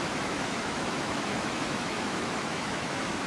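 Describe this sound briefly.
Whitewater of a rocky mountain stream rushing over boulders and ledges: a loud, steady, unbroken rush of water.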